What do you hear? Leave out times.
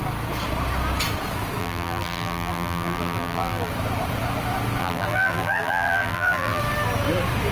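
Ayam kampung (Indonesian village chicken) roosters crowing among caged fowl.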